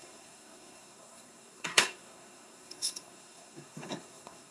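Handling noise of small metal tools on a workbench: a drill bit fitted with a stop collar and a small Allen key being picked up and set down. One sharp click about two seconds in, then a few fainter taps.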